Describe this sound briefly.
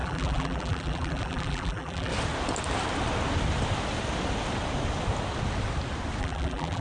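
Wind buffeting the microphone over a steady wash of sea waves on the shore.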